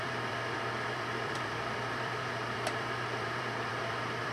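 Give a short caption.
Microwave oven running.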